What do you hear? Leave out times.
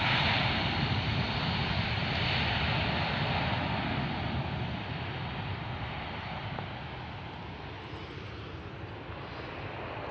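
Jet airliner landing, an Airbus A320 with CFM56 engines.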